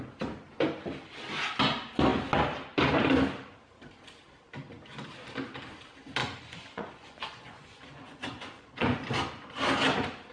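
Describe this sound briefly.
Stanley knife scoring and slicing through plasterboard in irregular scraping strokes, with the board rubbing and knocking as it is turned and handled.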